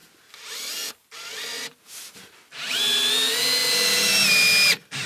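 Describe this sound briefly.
Cordless drill driving screws into a wooden board.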